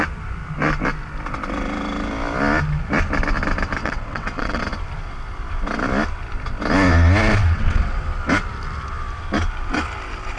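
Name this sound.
dirt bike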